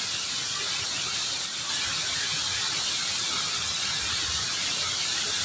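Steady hiss of muddy water flowing along a shallow drainage ditch.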